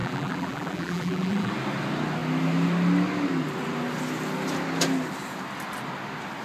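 A motor vehicle engine runs nearby, swelling over a few seconds and then dropping in pitch and fading, like a car going past. A single sharp click comes near the end, over a steady background hiss.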